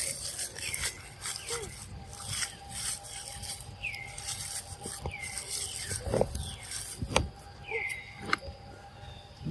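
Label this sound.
squeaks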